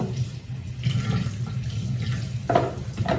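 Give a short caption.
Kitchen faucet running into a stainless steel sink as things are washed under it, with a few brief knocks and clatters at the sink.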